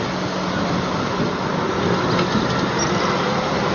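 Concrete mixer truck's diesel engine running with a steady low hum.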